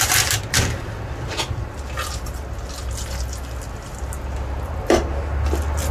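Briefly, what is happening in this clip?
Hands shaping minced meat into cutlets.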